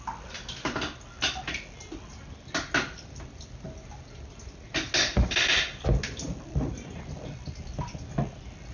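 Soft, scattered clicks and lip smacks as a child dabs lip color onto her lips with her fingertip, with a louder cluster of them about five seconds in.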